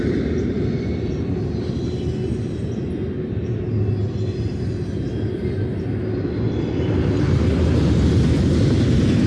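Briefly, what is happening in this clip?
Freight train passing at speed.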